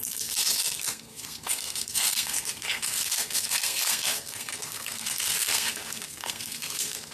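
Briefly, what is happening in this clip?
Cardboard mailer and newspaper wrapping being torn open and crumpled by hand.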